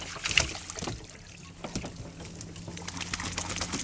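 A wet dog clambering out of the water into a small metal boat over a boarding ramp on the gunwale: knocks and scrapes of paws and body on the hull and deck, with water trickling and dripping off its coat. The knocks come scattered, with one sharp one about half a second in and a flurry near the end as it steps onto the deck.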